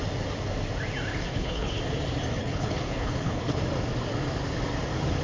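Steady road traffic on wet streets: the low running of auto-rickshaw and car engines with the hiss of tyres on the wet road.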